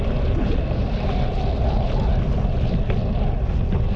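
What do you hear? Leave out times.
Wind buffeting an action camera's microphone in a steady low rumble, with scattered knocks and rattles.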